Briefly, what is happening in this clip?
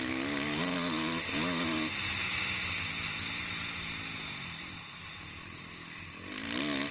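Motocross bike engine heard from a camera mounted on the bike, revving up and easing off several times over steady wind rush.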